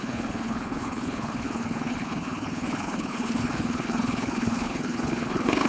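Mini bike's small engine running steadily under way, heard from the rider's seat with wind rushing over the microphone; a brief louder burst just before the end.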